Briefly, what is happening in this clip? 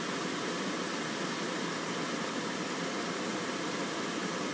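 Steady hum of a car engine idling with its air-conditioning fan running, heard from inside the car.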